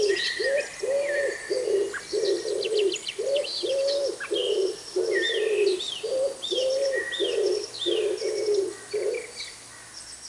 Court-St.-Étienne, Belgique - Dog drinking
Emeline put water in a fountain, in aim the birds can drink. Ten minuts after, there's only a small problem. Bingo the dog finds this very enjoyable, so he drinks everything. A few time after, a tit land on the recorder. A seed is taken and in a wings rustling, it goes back to the trees.